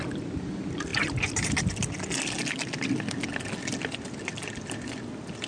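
Small brook trout hooked on a line, splashing and thrashing at the water's surface in irregular bursts.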